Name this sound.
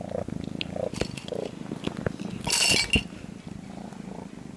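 cat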